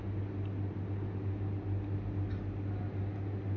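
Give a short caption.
A steady low hum with faint higher overtones, unchanging throughout, with a few faint ticks.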